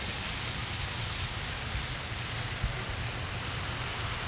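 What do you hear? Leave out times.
Cars and vans driving past on a rain-soaked road, their tyres hissing steadily on the wet surface.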